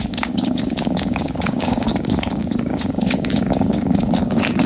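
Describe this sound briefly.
Kitten purring steadily and continuously, with a scatter of fine clicks on top.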